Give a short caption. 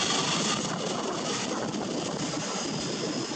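Taiwan Railways EMU700 electric multiple unit departing a station, its wheels and traction motors making a steady rushing noise with a faint high whine.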